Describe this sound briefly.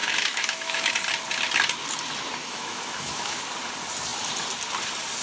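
Canister vacuum cleaner running, its wand sucking up dirt and small crunchy debris from a shag rug, with a constant rattle and clicking of grit through the wand and hose.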